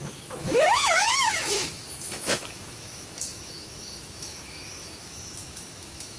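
A tent zipper pulled in a quick zip about half a second in, its pitch rising and falling with the pull. Crickets trill steadily behind it, and there are a couple of small handling clicks afterwards.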